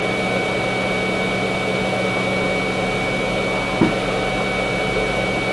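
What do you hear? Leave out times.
A small electric blower motor running steadily with a high whine over a low hum.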